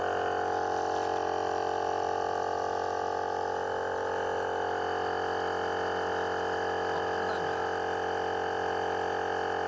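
A 12V twin-cylinder portable tyre-inflator air compressor running steadily under load, building pressure. Its motor and pistons make an even, unbroken drone.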